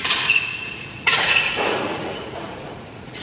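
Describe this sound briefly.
Steel sparring swords clashing with each other and with a metal buckler: a series of sharp metallic strikes, some ringing on briefly.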